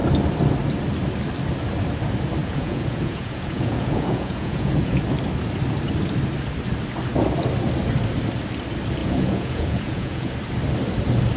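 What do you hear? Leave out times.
Heavy rain falling steadily under continuous low, rolling thunder from a severe thunderstorm, swelling and easing without any sharp crack.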